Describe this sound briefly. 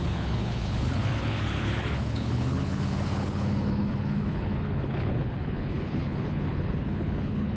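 Bomber-class stock car engines heard from an onboard camera at racing speed, the engine pitch shifting up and down, with wind rushing over the microphone.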